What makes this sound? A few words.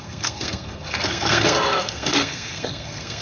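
power tool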